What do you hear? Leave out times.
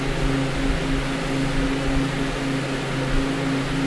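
Walk-in freezer's Bohn evaporator unit running: its fans give a steady hum of a few low tones over an even airy hiss, with an uneven low rumble underneath.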